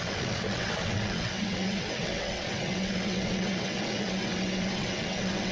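Steady low mechanical hum, with two faint clicks within the first second.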